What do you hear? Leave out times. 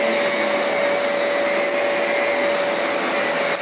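ZeroG floating vacuum running with its motorized power head pushed back and forth over carpet.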